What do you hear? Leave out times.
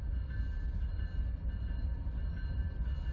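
CN diesel freight locomotives and their train approaching and passing close by, a heavy rumble that grows louder.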